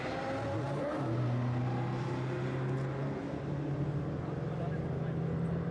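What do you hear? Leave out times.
GT3 race car engines running hard on a circuit, their pitch rising and falling repeatedly as the cars pass and shift, with tyres skidding.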